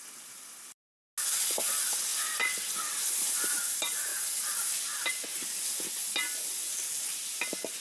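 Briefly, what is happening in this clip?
Mushroom curry sizzling in oil in a steel pot. After a brief break it sizzles louder, with a spoon clicking and scraping against the pot as it is stirred.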